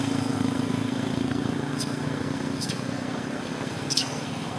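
Short, high, downward-sweeping squeaks from a young long-tailed macaque, three of them about two, three and four seconds in. Under them runs a steady low engine hum.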